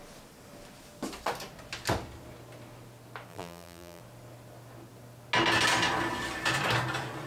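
A wall oven door clicks open, then a glass baking dish is slid onto the oven's metal rack with a loud rattling scrape about three-quarters of the way in. A low steady hum runs while the door stands open.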